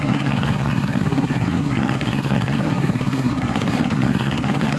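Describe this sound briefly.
DIY miniature power tiller running steadily as its iron cage wheels drive a small plough through sand.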